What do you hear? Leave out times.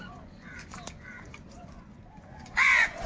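A flock of house crows cawing.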